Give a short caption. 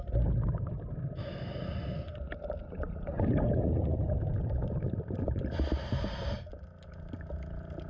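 Scuba diver breathing underwater through a regulator.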